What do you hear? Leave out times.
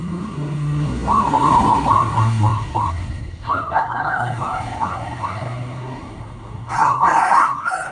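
Several zebra doves (perkutut), local and crossbred birds, answering each other in turn.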